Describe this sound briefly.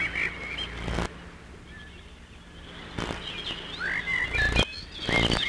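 Many birds chirping and singing together in a woodland chorus, with a steady low hum underneath.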